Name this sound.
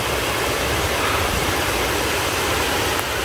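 stream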